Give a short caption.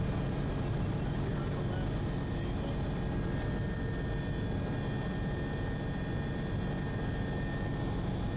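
Turbine aircraft engines running steadily in flight: a loud, even rush with a constant high whine over it.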